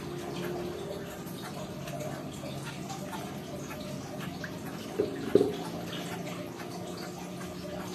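Steady trickle of running water, with two short sharp knocks close together about five and a half seconds in.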